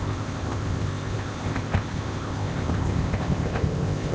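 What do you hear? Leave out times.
Suzuki outboard motor running at cruising speed, a steady low hum under the rush of wind and water as the boat moves.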